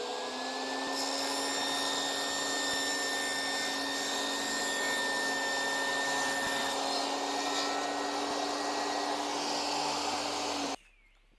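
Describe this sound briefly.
Electric power-tool motor on a table-saw and router-table station spinning up to speed and running steadily. It cuts off suddenly.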